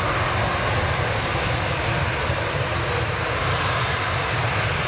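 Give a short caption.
Boeing 737-700 jet engines running loud as the airliner slows on its landing roll just after touchdown.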